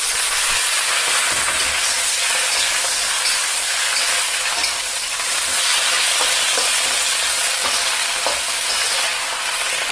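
Pak choi frying in a wok over high heat with water just added: a loud, steady sizzle, with a metal spatula scraping and clicking against the wok many times as the greens are tossed.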